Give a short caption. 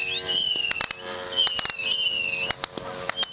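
Model aircraft engines droning steadily.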